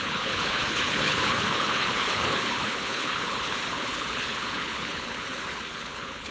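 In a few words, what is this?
water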